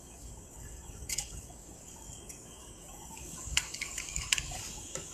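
A handful of faint, sharp clicks and taps of small metal parts being handled, most of them about four seconds in, as a dropped screw is fished out from behind a motorcycle's footpeg bracket. A faint steady high-pitched tone runs underneath.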